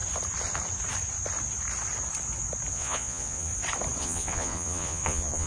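Steady high-pitched insect chorus, with scattered footsteps on a wooden porch deck.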